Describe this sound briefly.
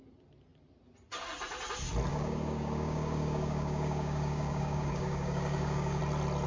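2016 Ford Taurus SHO's twin-turbo 3.5-litre EcoBoost V6, breathing through a Corsa exhaust and catted downpipes, cold-starting. After a short sharp sound.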